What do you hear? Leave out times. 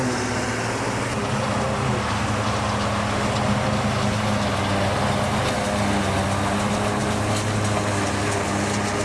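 Diesel engines of a self-propelled forage harvester and a T-150 tractor with trailer running steadily while the harvester chops grass for haylage. It is a continuous heavy engine sound whose tones waver slightly in pitch.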